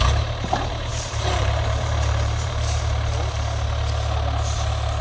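Yanmar AW82V combine harvester's diesel engine comes in suddenly about half a second in with a low drone, then runs steadily.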